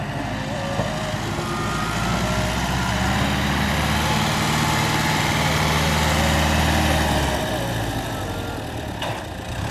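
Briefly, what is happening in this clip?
Diesel farm tractor engine running while it hauls a loaded trolley of chopped corn silage, the engine note rising and falling a few times as it works.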